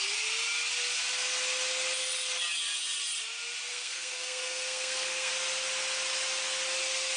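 Small corded handheld power tool starting up with a rising whine, then running steadily as it cuts off nails protruding from the floor. Its pitch and loudness dip briefly about two and a half seconds in.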